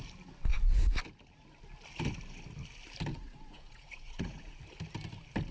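Kayak paddle strokes dipping and splashing in calm water, about one a second, from a double-bladed paddle on a tandem kayak. A loud low thump comes about half a second in.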